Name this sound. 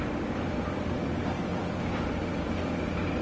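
tugboat engine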